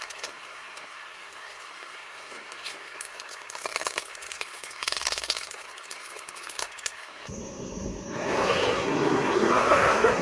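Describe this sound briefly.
Socket ratchet wrench clicking in quick runs as a nut is tightened on a steel mounting bracket, with scattered knocks of the tool and hardware.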